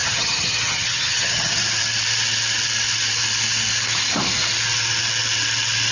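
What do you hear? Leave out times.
Tattoo machine with a cartridge needle running steadily as it works ink into the skin.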